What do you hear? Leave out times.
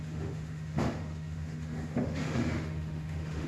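Kitchen noise.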